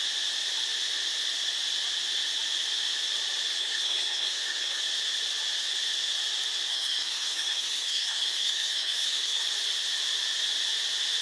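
Steady insect chorus: a continuous high-pitched buzzing drone that holds unchanged throughout.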